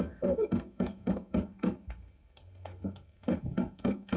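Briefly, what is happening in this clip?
Two small children clapping palms together in a hand-clapping game.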